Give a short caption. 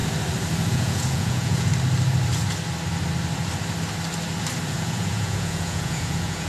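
Steady low hum of a running fan or blower motor, with a few light clicks and taps here and there.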